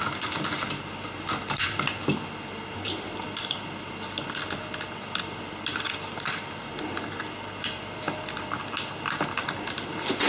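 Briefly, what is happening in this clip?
Irregular small plastic clicks and handling noise from fingers working the battery/SD card compartment door and its lock slider on a Panasonic HX-WA20 camcorder.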